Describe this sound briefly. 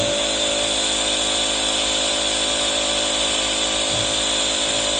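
Electric nebulizer compressor running steadily, a hum with hiss.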